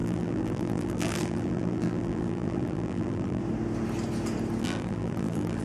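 Small clicks and scrapes of a yellow-sided conure's feet and beak on metal cage bars as it climbs, with two short rustling scrapes about a second in and near five seconds, over a steady low hum.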